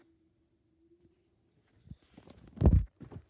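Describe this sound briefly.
A handheld phone being moved and rubbed against the microphone: scattered knocks and scuffs.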